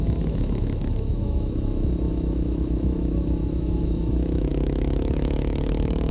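Honda XR650R's single-cylinder four-stroke engine running under way on the motorcycle, heard from the rider's helmet, its pitch easing in the middle and rising gently as it pulls in the last few seconds.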